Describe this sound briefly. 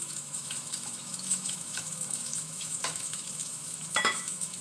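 Beef sizzling as it fries in a pan over a gas burner, with a steady hiss.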